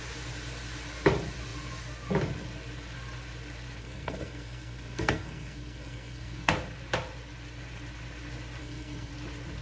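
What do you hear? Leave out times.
Chicken pieces with sliced onion, red bell pepper and tomato sizzling in a frying pan, a steady hiss.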